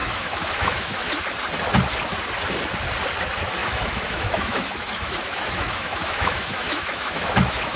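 Water lapping and splashing against the hull of a small sailboat under way in a light breeze, with wind noise on the microphone. Small splashes stand out about one and a half seconds in and again near the end.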